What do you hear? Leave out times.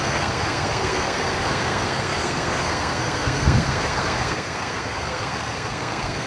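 Shallow river water running and rippling over rocks: a steady rushing.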